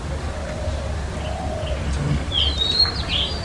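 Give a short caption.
Small birds chirping, many short high calls scattered throughout, over a steady low hum.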